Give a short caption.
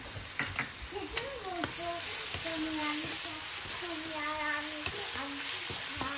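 Small shrimp sizzling as they hit hot oil in a wok of sliced potatoes, onions and green chillies.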